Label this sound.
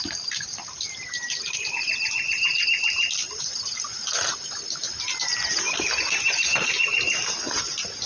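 animal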